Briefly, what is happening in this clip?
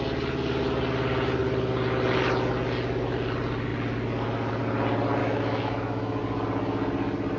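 Single-engine piston warbird flying overhead, its propeller engine droning steadily.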